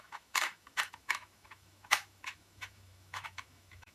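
Sharp clicks and light scrapes of a Meike 25mm f/1.8 manual lens being fitted onto a Fujifilm X-A3's X-mount, metal and plastic knocking as the lens is lined up and turned. The loudest click comes about two seconds in.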